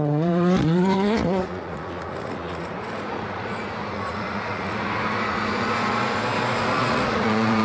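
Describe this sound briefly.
Rally car engines driven flat out, in several short clips in a row.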